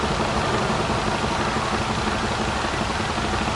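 Steady outdoor background noise with a low hum that does not change.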